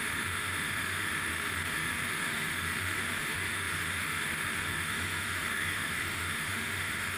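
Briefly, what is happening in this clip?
Ski-Doo snowmobile engine running steadily at cruising speed on a groomed trail, heard from on board.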